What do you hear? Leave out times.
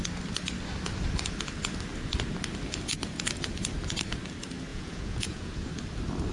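Open wood fire crackling under a cooking pot: irregular sharp snaps and pops over a low steady rumble.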